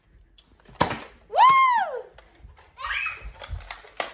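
Sharp snaps of a Nerf blaster firing foam darts, two about three seconds apart. Between them a high-pitched squeal rises and falls, followed by giggling.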